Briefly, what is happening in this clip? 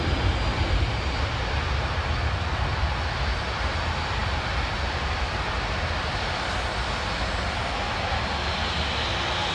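Airbus A320 jet engines at takeoff power during the takeoff roll.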